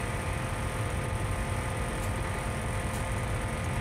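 Steady, low background hiss with a faint hum: room tone, with no distinct handling sounds.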